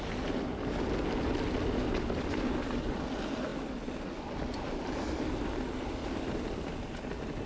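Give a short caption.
Wind buffeting a helmet-mounted action camera while riding a mountain bike, with the tyres rolling over the dirt trail.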